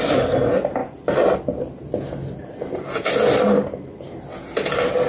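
Small kitchen knife slicing okra pods lengthwise on a plastic cutting board: soft rasping and scraping of the blade through the pods, with a light tap of the knife on the board about four and a half seconds in.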